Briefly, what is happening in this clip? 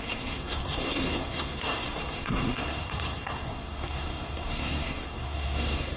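Small carburetor parts being handled and fitted by hand during reassembly of the accelerator pump: light clicks, taps and rubbing of metal and plastic pieces. There are a few sharp clicks.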